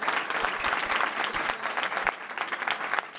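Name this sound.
crowd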